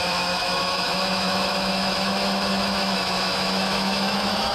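FPV quadcopter's electric motors and propellers humming at a near-constant pitch, with a steady hiss over it, heard from the camera on board the drone.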